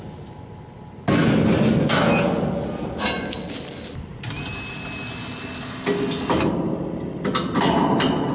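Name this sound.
trailer hitch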